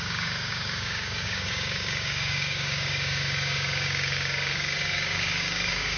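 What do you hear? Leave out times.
The 8 hp Lombardini single-cylinder engine of a Valpadana walk-behind tiller runs steadily.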